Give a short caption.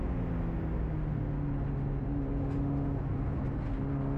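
A race car's engine heard from inside the stripped, caged cabin, pulling steadily under load on track.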